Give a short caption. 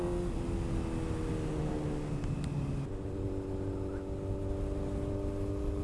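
Honda CB600F Hornet's inline-four engine pulling away and accelerating.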